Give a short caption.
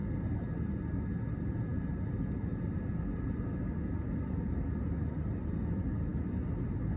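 Steady cabin rumble of an Airbus A320-232 climbing out, heard from a window seat over the wing, from its IAE V2527-A5 turbofans and the airflow, with a few steady high tones running through it.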